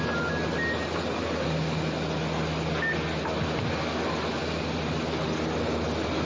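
Gondola lift station machinery running with a steady low hum and rumble, with a short high squeak about two and a half seconds in.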